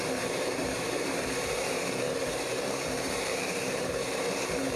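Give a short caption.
Electric hand mixer running steadily, its beaters turning in thick cake batter in a bowl.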